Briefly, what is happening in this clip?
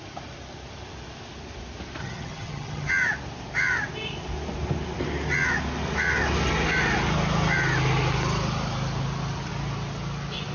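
Crows cawing in short runs: two caws.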